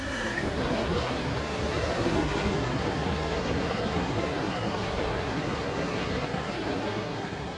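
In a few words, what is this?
rushing noise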